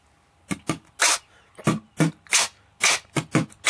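A quick, irregular run of about ten sharp pops or hits with short silences between them.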